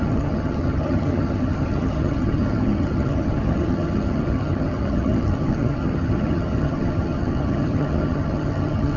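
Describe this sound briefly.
Steady low rumble with a faint, even hum; no distinct events.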